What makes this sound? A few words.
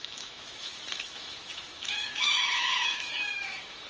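rooster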